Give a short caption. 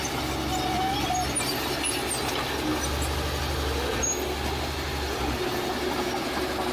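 Heavy diesel construction machinery running steadily.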